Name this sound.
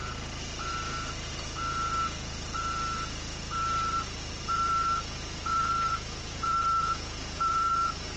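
reversing alarm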